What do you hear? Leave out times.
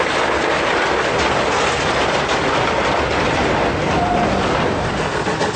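A full-size train of vintage passenger coaches rolling past, its wheels clattering over the rail joints in a dense, steady din.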